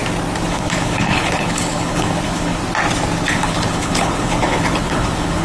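Scattered light clicks and taps of a screwdriver and fingers on a laptop's plastic underside while the Wi-Fi card is disconnected, the sharpest about three seconds in. A faint steady hum lies underneath.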